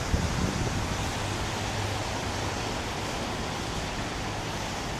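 Wind buffeting the microphone in the first half-second, over a steady, even rushing noise.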